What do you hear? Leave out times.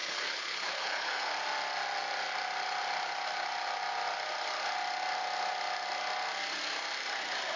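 Electric jigsaw running continuously as it cuts through a sheet along a marked line. Its motor note wavers throughout.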